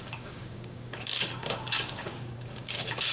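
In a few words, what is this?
ratchet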